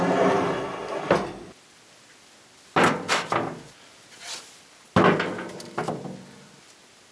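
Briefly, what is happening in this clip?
Three bouts of knocking and clatter as press parts are handled and set down in the workshop.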